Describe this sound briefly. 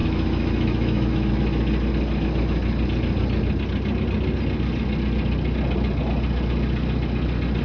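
Narrowboat's diesel engine running steadily under way, a constant low chugging with no change in speed.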